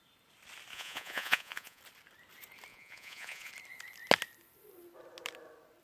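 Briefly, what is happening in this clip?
Rustling of leaves and camera handling as it moves through forest undergrowth.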